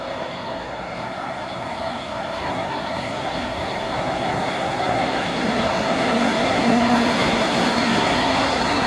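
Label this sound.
freight train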